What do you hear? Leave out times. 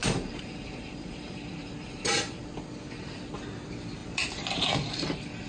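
A kitchen utensil knocking against a pot of mashed potatoes.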